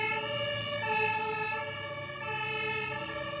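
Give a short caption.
Mercedes-Benz tanker fire engine's diesel engine running and growing louder as it pulls out.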